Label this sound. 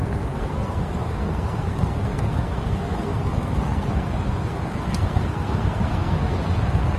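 train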